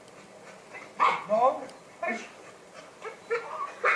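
A dog barking a few short times, played back from a training video over loudspeakers in a lecture room.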